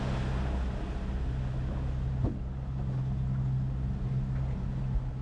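Boat engine running steadily under way, a low even hum with rushing wind and water over it. It starts just after a brief moment of silence.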